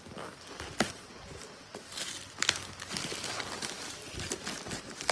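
Packing tape being peeled off a cardboard box, with irregular crackling rips and the scrape and rustle of hands on the cardboard; the sharpest rips come about half a second in, near the middle and near the end.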